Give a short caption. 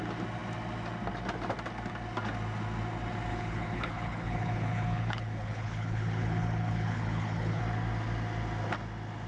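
Komatsu mini excavator's diesel engine running steadily while its grapple crunches and cracks through piled wooden and household debris, with scattered sharp snaps and clatters.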